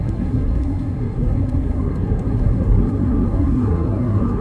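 Steady low rumble of a car's engine and tyres heard from inside the cabin while driving at town speed.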